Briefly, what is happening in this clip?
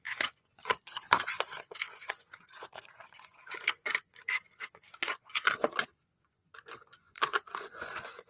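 Hot Wheels blister package being torn open by hand: the stiff plastic blister crackles and the cardboard card tears in irregular bursts, with a few short pauses.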